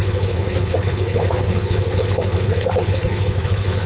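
Dry ice bubbling in vodka in the lower bulb of a glass siphon: a continuous gurgle with small irregular pops, as the gas from the sublimating ice pushes the vodka up into the upper chamber for a quick cold infusion. A steady low hum runs underneath.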